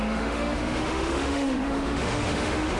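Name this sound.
motorcycle engine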